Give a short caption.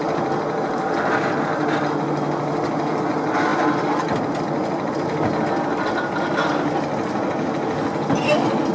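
Babbacombe Cliff Railway funicular car running up its track: a steady mechanical whirr and rumble of the car's wheels on the rails.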